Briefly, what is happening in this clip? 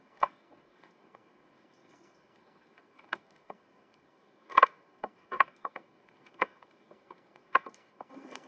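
A knife cutting into a wooden pole: irregular sharp clicks and knocks, in two busy clusters, as notches are carved in the pole.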